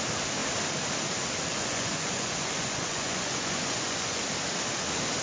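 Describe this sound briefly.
Rain-swollen creek in flood, muddy water pouring over a rocky drop as a waterfall with a steady, even rushing sound.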